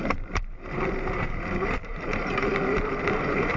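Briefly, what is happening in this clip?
Trek X-Caliber mountain bike rolling fast on pavement, heard close from a frame-mounted action camera. The knobby tyres hum, rising and falling in pitch with speed, under a steady rush of wind on the microphone. The chain and frame rattle with sharp clicks over bumps.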